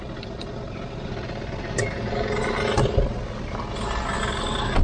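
Hyundai Eon with a flat battery being push-started: rolling noise that builds slowly, with a knock about three seconds in and a louder thump near the end.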